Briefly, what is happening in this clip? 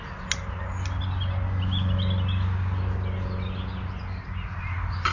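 Birds calling and chirping.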